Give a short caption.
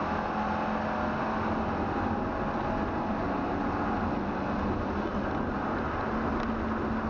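BMW E30 318i's M10B18 1.8-litre four-cylinder engine heard from inside the cabin, running hard under load with its pitch rising and falling as the car is driven, over road and wind noise.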